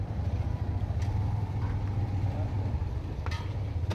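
Steady low rumble of an idling engine, with three sharp clicks over it.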